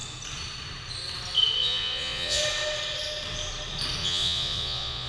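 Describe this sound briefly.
Basketball game sounds in a large echoing sports hall: sneakers squeaking on the wooden court, the ball bouncing, and players calling out to each other.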